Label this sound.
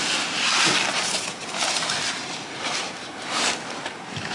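footsteps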